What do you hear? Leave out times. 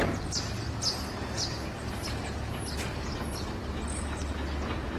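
Outdoor background noise: a steady low rumble.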